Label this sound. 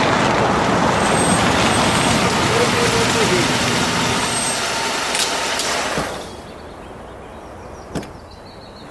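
car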